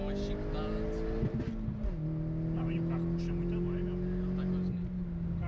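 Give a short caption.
Opel Corsa OPC's 1.6 turbo four-cylinder engine heard from inside the cabin with its exhaust cut-out open, pulling through the gears.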